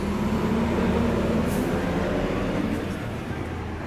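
A large road vehicle passing close by, its engine a steady low drone that swells about a second in and eases off after about three seconds.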